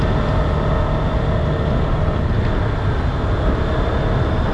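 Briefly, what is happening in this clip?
Rented scooter riding on the road: a steady low rumble of wind on the microphone over the scooter's engine hum.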